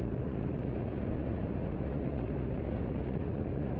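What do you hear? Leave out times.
Sea-Doo RXT-300 jet ski, with its supercharged Rotax 1630 ACE three-cylinder engine, running steadily under way. It makes a dense, even roar, heaviest in the low end, that holds without change throughout.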